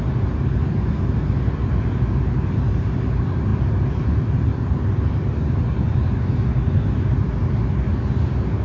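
Steady low rumble of background room noise with a faint constant hum running through it; nothing else stands out.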